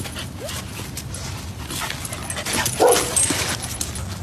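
A dog gives one short call about three seconds in, amid light rustling and clicks.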